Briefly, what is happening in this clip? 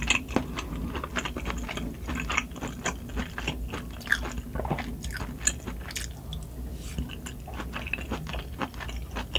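Close-miked eating of spicy sundae-gukbap (blood sausage and pork soup): slurps of broth from a spoon, chewing of the meat, and the spoon clicking and scraping in the pan, with many small irregular clicks. A steady low hum from wind and rain lies underneath.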